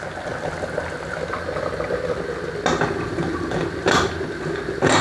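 Mutton curry bubbling at a boil in a metal pressure cooker, with three sharp metallic knocks about two and a half, three and a half and four and a half seconds in as the cooker's lid is fitted and closed.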